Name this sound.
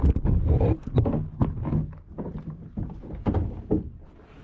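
handling noise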